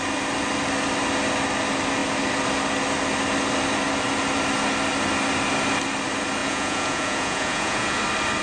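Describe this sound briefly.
Heckler & Koch BA 40 vertical machining center's spindle running at full speed with no cut.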